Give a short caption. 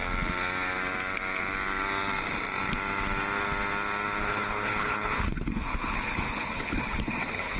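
Small 60/80cc motorbike engine buzzing under way.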